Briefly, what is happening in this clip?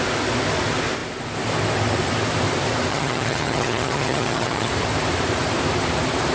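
Steady rush of water from a small waterfall spilling over a weir into a fast-flowing river.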